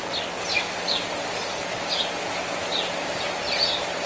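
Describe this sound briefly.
Small birds chirping.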